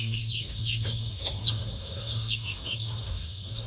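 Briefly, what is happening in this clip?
Young bantam chickens peeping.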